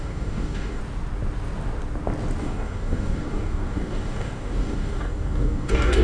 former Stasi hospital, Hobrechtsfelder Chaussee, Berlin-Buch, Deutschland - monitoring & power station, walk
strolling around in an abandoned power station of the former GDR goverment and Stasi hospital. It was a bit spooky to find one voltmeter working, showing full 230V, among dozens broken ones. Police siren suddenly, so I rather stopped recording and went invisible...
(Sony PCM D50, DPA4060)